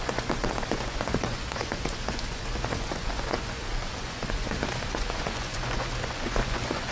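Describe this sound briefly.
Steady rain falling, with many sharp, close drop hits scattered through it.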